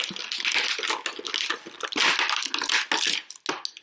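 Stiff plastic packaging crackling and crinkling in irregular bursts as an action figure is pried out of its tray, with the sharpest cracks a little past halfway.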